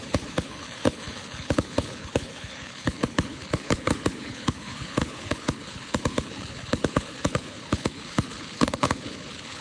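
Fireworks going off in quick succession: a dense, irregular run of sharp bangs and crackles, several a second, over a steady hiss, dying down near the end.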